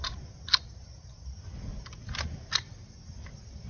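Sharp metallic clicks of a Rossi RS22 .22LR semi-automatic rifle's action being worked by hand to clear a failure to feed: four clicks in two quick pairs, the first pair under a second in and the second about two and a half seconds in.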